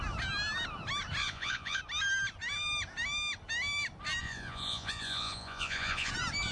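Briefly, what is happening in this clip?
A large flock of gulls calling together: many short, overlapping cries that rise and fall in pitch, forming a constant loud clamour over a low rumble.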